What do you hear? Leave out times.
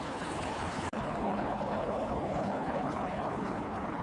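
Street traffic: car engines running and tyres on the road, a steady noise with no single rev or passing car standing out.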